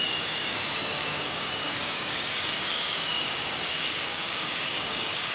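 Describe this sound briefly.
Parkside PWS 125 E4 angle grinder with a diamond-coated disc running at full speed and cutting into a small hand-held object, throwing sparks. A loud, steady high whine mixed with abrasive rasping that does not let up.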